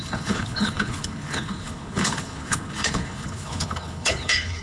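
Hand wrench turning a 10 mm bolt on a brake splash shield: scattered metallic clicks and clinks, one near the end ringing briefly, over a low steady hum.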